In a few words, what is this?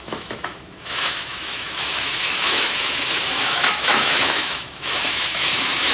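plastic bag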